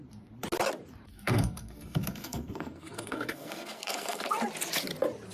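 A cardboard box being cut open and its flaps handled: rustling and scraping, with a loud thump about a second in and a few lighter knocks.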